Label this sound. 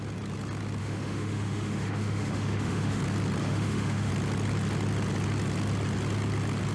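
aircraft engine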